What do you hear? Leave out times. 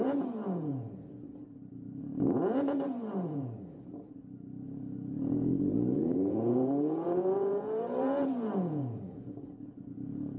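Honda CB1300's inline-four engine through a Lextek YP4 aftermarket silencer, idling and revved with the bike standing still. Four throttle blips each rise and fall back to idle; the third is a slower, longer rise to a higher peak.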